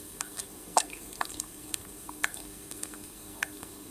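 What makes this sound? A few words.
clicks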